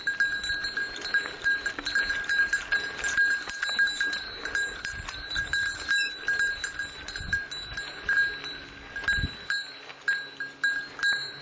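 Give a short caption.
A small bell ringing and jingling over and over, with frequent rattling knocks, rung constantly as a warning to other riders on the trail.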